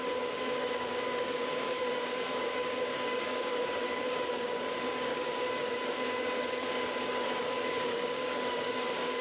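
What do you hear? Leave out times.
Vitamix blender motor running at high speed through a jar of vegetables, a loud steady whine.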